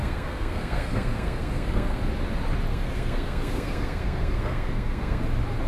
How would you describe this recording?
Zhongxiao Fuxing Station, In the process of moving escalator, Binaural recordings, Sony PCM D100 + Soundman OKM II